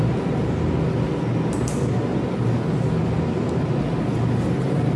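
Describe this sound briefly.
Steady low background hum.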